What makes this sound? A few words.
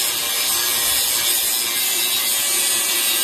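angle grinder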